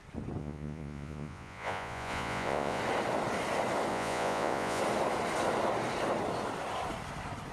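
A Kintetsu limited express electric train passing close by at speed, over wind buffeting the microphone. The wheel-and-rail noise rises sharply about one and a half seconds in, stays loud through the middle and fades near the end.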